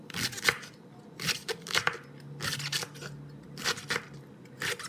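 A large kitchen knife slicing through cabbage leaves and striking a wooden cutting board, in an uneven run of crisp cuts about two a second.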